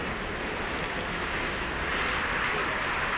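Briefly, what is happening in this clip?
Jet engines of a Boeing 787-8 (Rolls-Royce Trent 1000s) running as the airliner rolls along the runway before takeoff.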